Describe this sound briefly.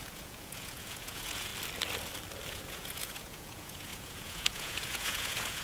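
Dry tinder bundle of grass, birch bark and fibre crinkling and crackling as it is folded in the hands around a glowing bow-drill ember.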